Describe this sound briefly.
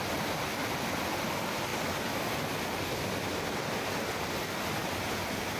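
Rocky rainforest creek rushing and splashing over boulders in small cascades, a steady, loud rush of water.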